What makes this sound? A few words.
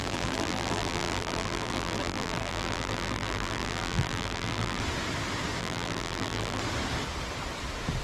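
waterfall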